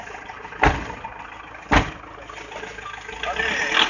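Two doors of a pickup truck slammed shut, about a second apart, the second the louder.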